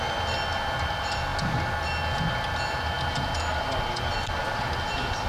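Model freight train of covered hopper cars rolling across a trestle: a steady rolling hum with light, scattered clicks, and one sharper click about three-quarters of the way through.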